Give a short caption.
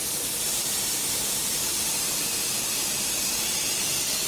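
Steady machine noise: an even hiss with a faint steady hum, and no press strokes or impacts.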